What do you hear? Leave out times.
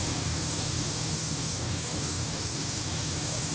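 Compressed-air gravity-feed spray gun hissing steadily as it sprays paint onto a car body, with a steady low rush of air underneath.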